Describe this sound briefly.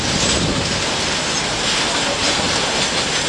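Freight train wagons rolling past on the rails, a steady continuous noise of wheels on track.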